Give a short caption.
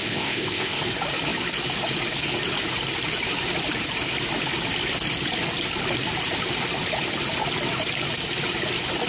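Small mountain valley stream trickling and babbling over and between granite rocks, a steady continuous water sound.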